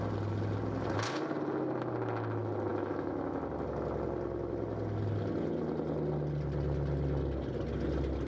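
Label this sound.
car engine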